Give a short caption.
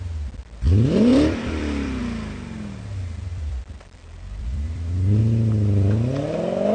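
2000 BMW M5's 4.9-litre V8 through a MagnaFlow performance exhaust.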